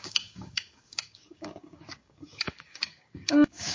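A child making pretend chewing noises with her mouth as the toy dragon 'eats' its medicine: soft, irregular wet clicks and smacks, with a brief hummed vocal sound near the end.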